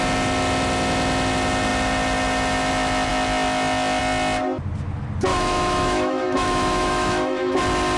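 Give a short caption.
Truck-mounted air train horn, several horn tones sounding together as a chord.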